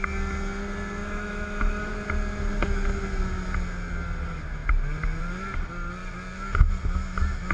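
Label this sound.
snowmobile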